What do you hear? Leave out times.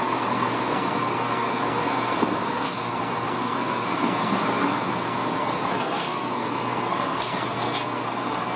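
Lodal side-loading garbage truck idling at the curb with a steady whine over the engine hum.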